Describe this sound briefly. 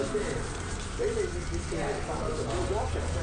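Soft rustling and sharp little clicks of baseball cards being flipped through by hand, a few snaps standing out now and then, under faint, indistinct background speech.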